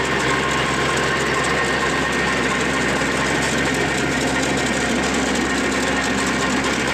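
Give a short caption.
Kubota A211N compact tractor's three-cylinder diesel engine running steadily under load as its rotary weeder and ridger churns through soil.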